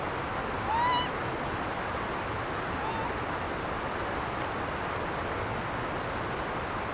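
Japanese macaque (snow monkey) giving two short rising coo calls, a clear one about half a second in and a fainter one about two and a half seconds in, over a steady rushing hiss.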